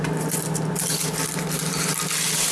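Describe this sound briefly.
Crackly rustling of dry onion skin as an onion is peeled by hand, with a steady low hum behind it.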